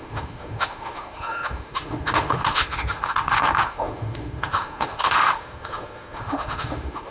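A cat's claws scratching and scuffing on a cloth-covered table as it paws about: a run of scratchy rustles and clicks from about one and a half to five and a half seconds in.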